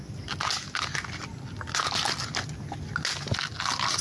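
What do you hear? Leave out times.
Tough husk sheaths being torn and peeled by hand off large bamboo shoots: a string of irregular crackling rips.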